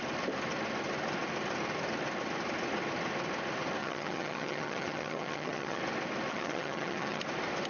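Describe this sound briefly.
Compact tractor's diesel engine idling steadily, with a light clatter throughout.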